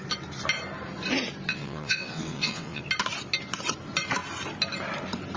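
A fork clicking and scraping against a plate while scooping up the last of the noodles, in many short irregular clicks.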